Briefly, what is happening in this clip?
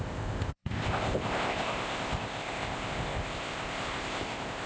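Vernal Fall, a large waterfall, pouring onto rocks.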